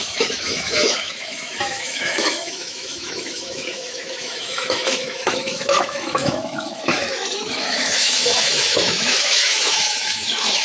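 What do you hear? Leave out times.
Raw mutton pieces dropped from a steel bowl into hot oil and masala in an aluminium handi, sizzling.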